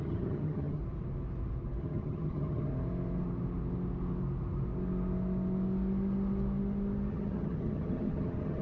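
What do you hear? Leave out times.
The turbocharged four-cylinder engine of a VW Golf GTI TCR, heard from inside the cabin, pulling hard at full throttle with its pitch climbing steadily.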